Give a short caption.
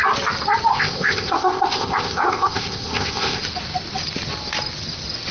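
Chickens clucking.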